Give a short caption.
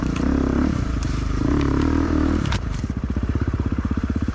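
Enduro dirt bike engine running continuously while riding, with frequent sharp clicks and knocks over the top.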